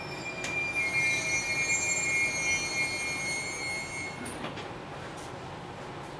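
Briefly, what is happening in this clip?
JR Kyushu 813 series electric train slowing to a stop, heard from inside the car. Over the running noise come high thin squeals from the wheels and brakes.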